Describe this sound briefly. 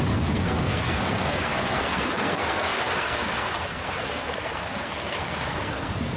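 Sea surf.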